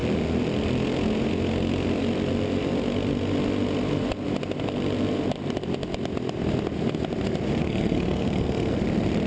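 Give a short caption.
Onboard sound of a Box Stock clone kart's single-cylinder four-stroke engine racing, its pitch rising and falling with the throttle, with other kart engines running close by in the pack.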